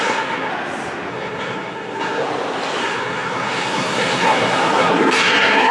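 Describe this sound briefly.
Ice hockey game sounds in a large rink hall: sharp clacks and thumps of sticks, puck and players hitting the boards, under many spectators' overlapping indistinct shouts.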